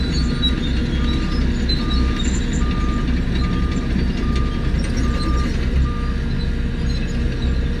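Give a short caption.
Diesel engines of heavy earthmoving machinery (crawler bulldozers, a vibratory road roller, a dump truck) running steadily under load.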